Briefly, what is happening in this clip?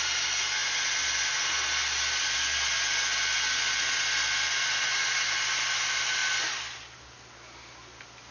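LEGO Technic 42100 Liebherr R 9800 excavator's electric Control+ motors and plastic gear trains whirring as it drives on its tracks and moves its arm.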